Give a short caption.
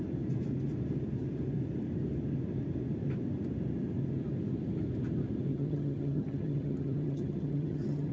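Steady in-flight cabin drone of an Airbus A320, engine and airflow noise heard from inside the cabin, deep and even throughout.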